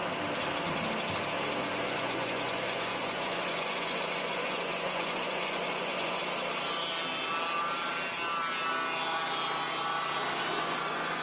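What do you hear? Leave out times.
Portable band sawmill driven by a Kohler gasoline engine, running steadily while the band blade cuts through a log: a continuous mechanical drone with steady tones over the noise of sawing.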